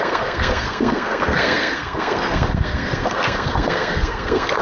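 Running river water with irregular splashes from a hooked brown trout thrashing at the surface, the loudest about one and a half seconds in, and wind buffeting the microphone.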